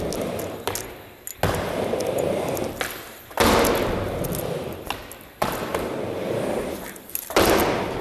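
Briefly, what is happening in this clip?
Skateboard riding back and forth on a mini ramp: wheels rolling.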